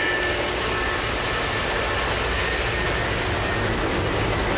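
Three-rail O gauge model train running on its track: a steady noise of motor and wheels. The last of its whistle, several steady tones together, fades out about half a second in.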